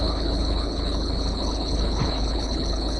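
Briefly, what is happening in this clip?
Crickets trilling steadily over a constant hiss.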